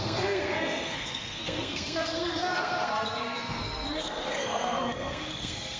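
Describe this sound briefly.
Basketball game play in a gym: a ball bouncing and thudding on the hardwood floor, short sneaker squeaks, and players' voices calling out, all echoing in the large hall.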